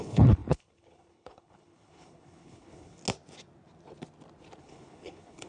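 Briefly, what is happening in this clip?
Cobbler working on a shoe by hand: irregular scraping, rubbing and light clicks of tools on leather and sole, with four louder knocks spread through the stretch.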